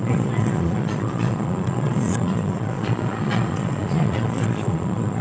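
Light clicks and scrapes of a small humidifier's plastic shell and circuit board being handled and fitted together, a few scattered clicks over a steady low background hum.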